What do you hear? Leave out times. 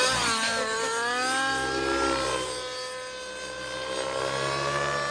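MSH Protos 700 Nitro radio-controlled helicopter in aerobatic flight: its nitro glow engine and main rotor run continuously, the pitch rising and falling in several long swoops as the helicopter passes and changes load.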